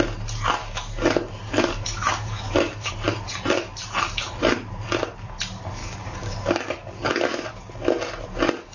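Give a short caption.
White crushed ice crunching as it is bitten and chewed, heard close up.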